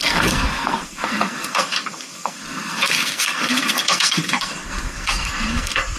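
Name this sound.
fish splashing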